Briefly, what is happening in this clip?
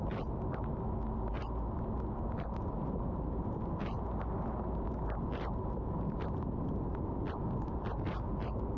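Car driving in the rain: a steady low rumble of road and engine noise, with scattered light ticks of raindrops striking the car at irregular intervals.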